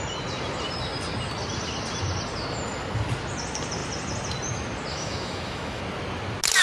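Steady outdoor background noise with small birds singing short, high, thin notes, including a quick run of repeated notes about three and a half seconds in. Near the end a sudden loud knock, much louder than anything else, and then the sound cuts off.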